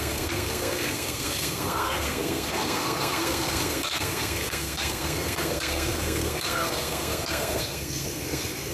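Gulab jamun dough balls deep-frying in a large wok of oil, a steady bubbling sizzle, while a metal slotted spoon is stirred through them, knocking sharply against the pan about nine times.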